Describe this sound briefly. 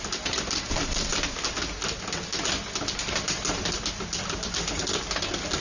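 A flock of feral rock pigeons feeding on a tiled floor: many quick beak taps against the tiles, with low cooing underneath.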